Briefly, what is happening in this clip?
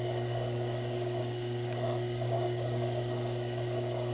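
Sherline metal lathe running steadily with a motor hum, while a hand file scrapes against the spinning brass rod in its chuck.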